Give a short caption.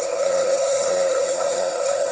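Compressed-air spray gun hissing steadily as it sprays, over the continuous hum of an air compressor motor.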